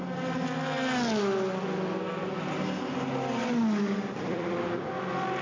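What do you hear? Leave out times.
Endurance race car engines at speed on the circuit.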